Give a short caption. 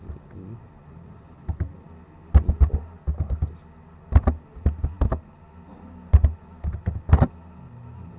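Computer keyboard being typed on: irregular clusters of key clicks with short pauses between them, over a faint steady low hum.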